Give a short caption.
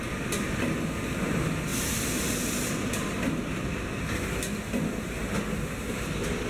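GPM BVM-1300 automatic charcoal-bag baling machine running.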